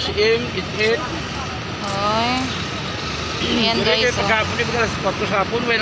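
A man's voice making repeated wordless syllables and long gliding, wavering pitched calls, several separate calls that swoop up and down.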